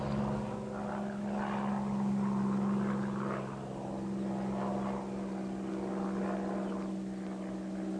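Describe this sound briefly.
Propeller aircraft flying past.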